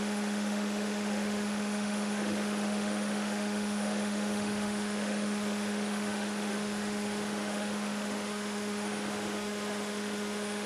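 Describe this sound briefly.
Large fans running steadily, with an even rushing noise over one steady low hum.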